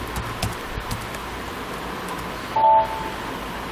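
A few scattered computer keyboard keystroke clicks over a steady background hiss. A brief pitched tone sounds about two and a half seconds in and is the loudest thing.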